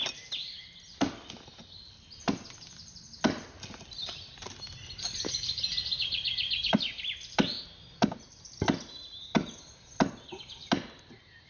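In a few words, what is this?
adze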